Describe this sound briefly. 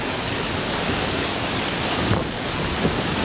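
Waterfall's water rushing in a steady, loud wash, with wind buffeting the microphone.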